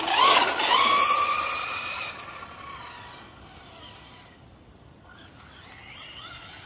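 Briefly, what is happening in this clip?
Helion Invictus 4x4 electric RC car running on a 3S battery, its motor whine sweeping up and down in pitch as it speeds past again and again, with quieter gaps between the passes.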